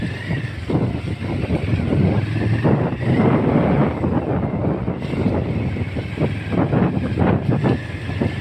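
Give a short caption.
Motorcycle engine running steadily on a rough dirt track, with many short knocks and bumps from the uneven ground throughout.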